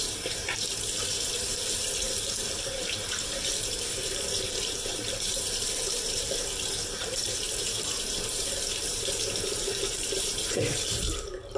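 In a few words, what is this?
water tap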